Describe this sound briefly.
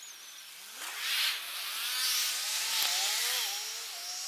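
Sped-up road traffic: passing vehicles turned into quick rising and falling whines, with several short noisy whooshes as they go by.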